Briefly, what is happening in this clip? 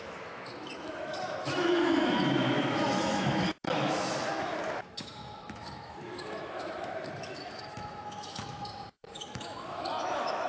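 Basketball arena game sound: a ball bouncing on the hardwood under a noisy crowd in a large hall.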